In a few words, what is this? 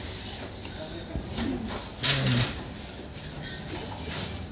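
handling noise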